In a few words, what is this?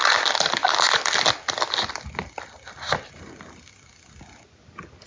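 foil wrapper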